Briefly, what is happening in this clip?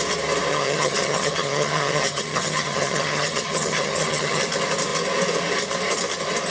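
Garden-railway model passenger train rolling past: a steady, fast clatter of metal wheels over rail joints and switch points, with a mechanical hum.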